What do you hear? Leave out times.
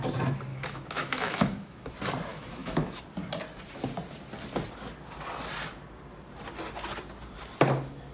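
Unboxing handling noise: a cardboard box being opened and a vacuum cleaner's hose and plastic-wrapped parts pulled out, with cardboard tearing and scraping, plastic bags crinkling and occasional knocks.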